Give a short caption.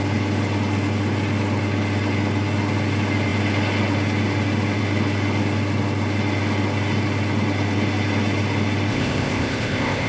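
Boxford lathe running with a steady motor hum while an insert end mill, used as a boring bar, cuts inside the bore of the spinning workpiece.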